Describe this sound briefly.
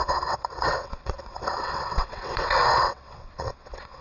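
Scrapes and knocks of a camera being handled, in irregular bursts.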